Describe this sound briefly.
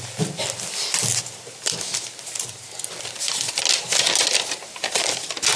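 Paper rustling and crinkling close to a microphone as sheets of notes are unfolded and handled at a lectern.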